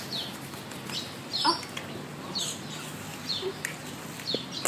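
A bird chirping again and again, a short falling chirp every second or so, with a few faint knocks between the chirps.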